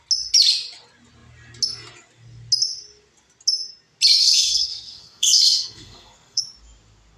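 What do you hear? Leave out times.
Female lovebird calling.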